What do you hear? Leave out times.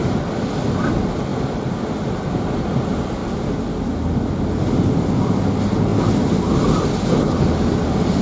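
Hurricane-force wind and heavy rain buffeting a car as it drives on a soaked road, heard from inside the car: a loud, steady rushing noise.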